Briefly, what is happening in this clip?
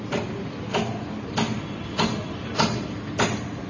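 Metal fork clicking against a ceramic bowl while twirling noodles.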